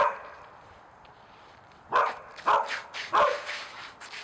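Australian shepherd puppy barking: one short bark at the start, then three short barks in quick succession about two to three and a half seconds in.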